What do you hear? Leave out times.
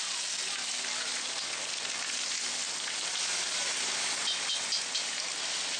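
Fish wrapped in banana leaves sizzling steadily on a hot flat iron griddle.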